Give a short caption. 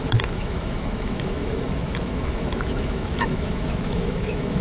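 Rain falling on shallow marsh water: a steady hiss with scattered faint drop ticks.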